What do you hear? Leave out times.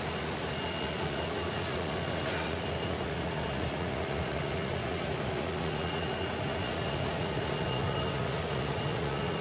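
Railway diesel engine running steadily, with a high steady whine over its low hum.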